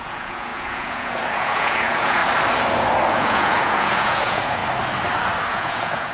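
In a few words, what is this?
vehicle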